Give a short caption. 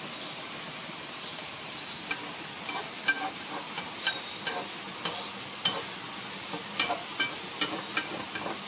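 Egg frying in oil in an F4 Blue Diamond non-stick pan, a steady sizzle.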